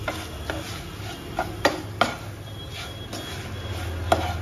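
Wooden spatula knocking and scraping against a nonstick kadhai as spice-coated green chillies are stirred with ground fennel, in irregular taps, the loudest about one and a half seconds in and again near the end. A low steady hum runs underneath.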